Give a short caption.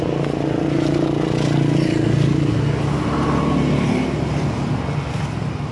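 A motor vehicle's engine passing by.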